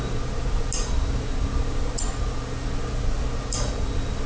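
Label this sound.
computer mouse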